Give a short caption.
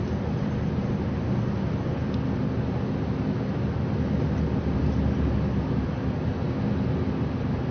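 Onboard running noise of a Vlocity diesel multiple unit: a steady engine and wheel-on-rail rumble.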